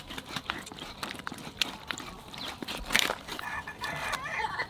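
A large knife cutting through a plucked chicken's joints and skin, a run of short sharp clicks and cracks, the loudest about three seconds in. A live chicken clucks briefly near the end.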